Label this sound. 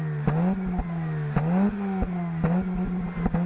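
car engine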